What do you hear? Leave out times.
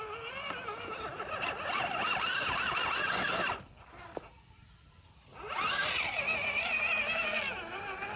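Scale RC crawler trucks' electric motors and gears whining as they climb dirt trails, the whine rising and falling in pitch with the throttle.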